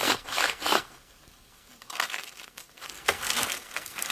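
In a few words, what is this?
bucksaw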